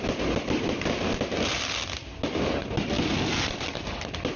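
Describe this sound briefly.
Aerial fireworks and firecrackers going off in rapid, continuous succession: dense crackling packed with many sharp bangs.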